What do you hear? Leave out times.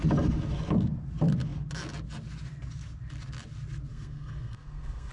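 A truck's fifth-wheel coupling release handle being pulled to free the locking jaws: metal scraping and clunking.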